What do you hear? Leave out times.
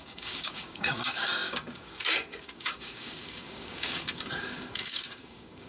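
Metal hand tools on engine bolts: a socket on an extension bar clinking and tapping against the bolts and the engine casting, in irregular clicks and knocks, as bolts around the crankshaft rear seal housing are worked.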